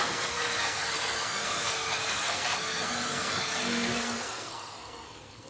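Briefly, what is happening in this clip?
Die grinder with a small sanding disc running steadily against the steel floor pan of a car body, taking the paint off down to bare metal.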